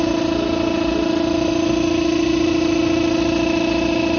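Air blower running steadily to fluidize a tub of sand, a constant machine hum with one strong mid-pitched tone and overtones above it.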